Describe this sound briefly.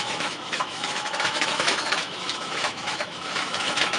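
Catch Me If You Can 2 electric cat toy running: its motor whirs while the wand sweeps and scrapes beneath the fabric cover, a fast, uneven rattling and rustling.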